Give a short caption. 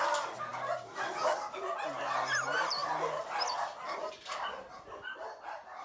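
A loud, continuous chorus of many dogs barking and yelping at once inside a crowded kennel building, the barks overlapping without a break.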